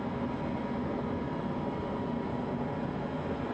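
Forced-air torpedo heater running: a steady roar of fan and burner, with a faint steady hum, as an exhaust downpipe is held in its hot blast to soften it for bending.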